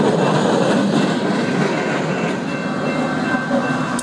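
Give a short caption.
Long string of BNSF hopper cars rolling past close by: steel wheels rumbling and clacking over the rail joints, with a few sharp clanks early on. A grade-crossing bell rings steadily throughout.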